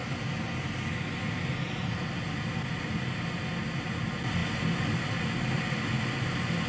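Steady low hum with a faint hiss, like a running fan or machine on a workbench, unchanging until it cuts off to dead silence shortly before the end.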